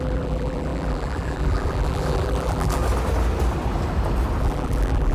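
Audi A6 Quattro sedan driving past through packed snow: engine running and tyres crunching through the snow, growing louder as the car comes close, with crackling around midway.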